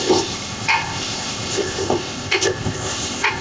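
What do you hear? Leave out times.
A perforated steel skimmer stirring boiled mutton pieces into onion-tomato biryani masala in a metal pot on the stove, scraping and clinking against the pot many times over a steady sizzle of the masala frying.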